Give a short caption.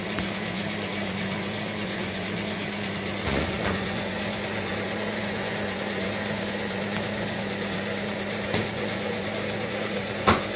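Steady low machine hum, with a few scattered short knocks.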